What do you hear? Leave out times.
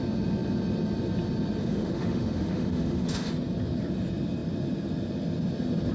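Hot riveting with a powered rivet squeezer setting a red-hot steel rivet between its dies, over a steady machine roar.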